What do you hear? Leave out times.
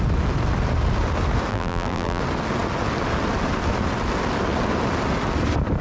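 Heavy rain pouring down in a severe thunderstorm.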